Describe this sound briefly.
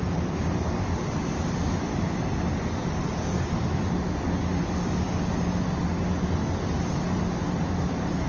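Gravity-feed paint spray gun hissing steadily as a basecoat correction coat is sprayed, over the steady hum of the spray booth's fans.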